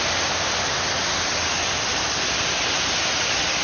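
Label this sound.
stream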